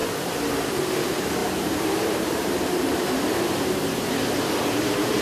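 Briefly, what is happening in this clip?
Several dirt-track stock car engines racing around the oval together, a steady drone whose pitch wavers up and down as the cars come through the turns and accelerate down the straights.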